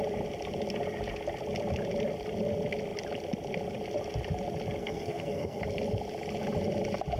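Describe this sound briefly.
Muffled underwater sound picked up by a camera held beneath the sea surface: a steady hum with water noise and scattered faint clicks and crackles.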